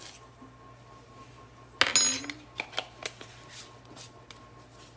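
A metal utensil strikes the stainless steel mixing bowl about two seconds in, giving a bright ringing clink, followed by a few lighter clicks and taps as dry ingredients are measured in.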